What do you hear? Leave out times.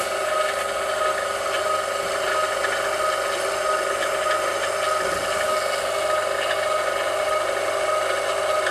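Electric wire stripping machine's motor running with a steady whine.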